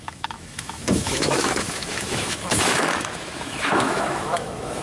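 Three shotgun shots, about one, two and a half and four seconds in, each with a trailing echo; the middle one is the loudest. A short pitched call sounds right at the start.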